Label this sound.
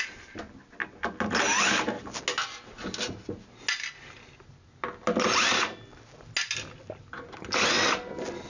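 impact driver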